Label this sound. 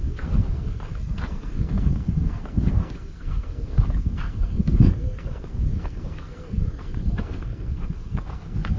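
footsteps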